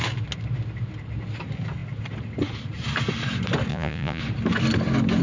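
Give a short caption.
Kittens playing on cardboard boxes: scattered light taps and scratches, with the small bell on a kitten's collar jingling now and then.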